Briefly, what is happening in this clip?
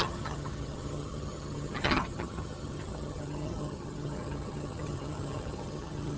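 Diesel engines of a JCB 3DX backhoe loader and a tractor running steadily as the backhoe loads mud, with a few short sharp knocks.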